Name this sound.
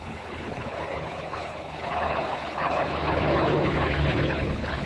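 aircraft engines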